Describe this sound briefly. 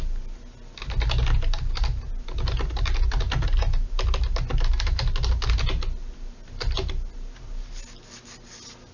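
Typing on a computer keyboard.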